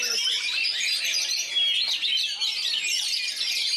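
Many caged songbirds, Oriental magpie-robins among them, singing at once: a dense, unbroken chorus of overlapping high chirps and whistles. A brief low steady tone fades out about half a second in.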